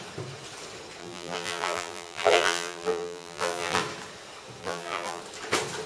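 Footsteps of several people climbing concrete stairs: uneven steps and scuffs of sneakers on gritty treads, starting about one and a half seconds in, one step louder than the rest.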